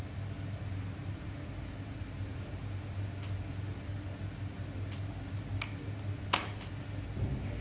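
Steady low machine hum throughout, with a few light metal clicks as engine parts are handled on the block, the sharpest about six seconds in.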